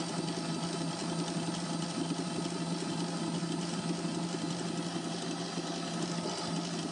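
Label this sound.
stand mixer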